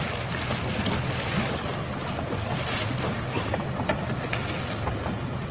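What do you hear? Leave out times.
A small motorboat's engine running steadily at low speed, with wind buffeting the microphone and occasional water splashes against the hull.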